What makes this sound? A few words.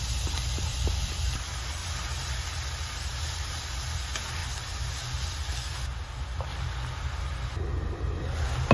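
frying pan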